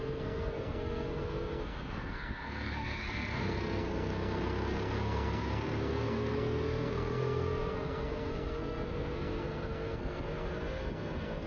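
Four-stroke kart engine heard onboard, its note climbing steadily as it accelerates, then falling off sharply twice (about two seconds in and near the end) as the driver lifts for corners. Each lift brings a short hiss of tyres scrubbing through the turn.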